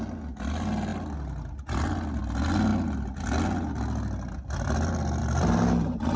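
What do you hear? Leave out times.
Rock buggy's engine revving hard in short repeated bursts, the pitch climbing and falling with each blip of the throttle as it crawls up rock ledges, with knocks and clatter of the tires and chassis against the rock.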